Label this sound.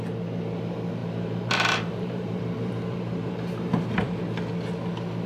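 screw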